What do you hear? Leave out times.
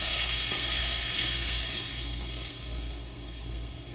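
Sautéed vegetables sizzling in olive oil in a frying pan that has come off the heat.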